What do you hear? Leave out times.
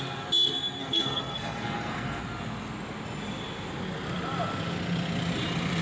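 Road traffic passing on a town street, mostly motorbikes and small vehicles, making a steady hum.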